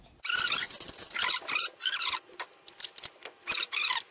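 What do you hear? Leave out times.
Pieces of crushed lava rock dropped from a hand onto the bare glass floor of an empty aquarium and pushed into place, rattling and clicking against the glass.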